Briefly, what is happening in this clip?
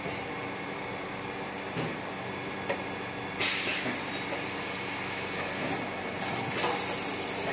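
Bottling-line machinery running.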